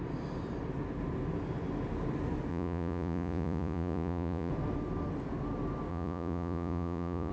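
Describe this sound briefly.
Steady road noise of a moving car heard from inside the cabin: a deep, even rumble of tyres and engine at cruising speed.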